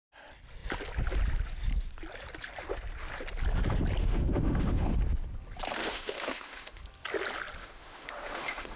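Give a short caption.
Wind buffeting the microphone in gusts, over water lapping against a bass boat's hull.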